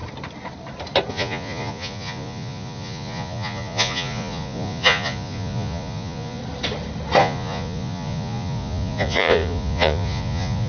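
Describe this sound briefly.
Irregular clicks and knocks of hard plastic parts being handled on an HP LaserJet Pro M225dw laser printer.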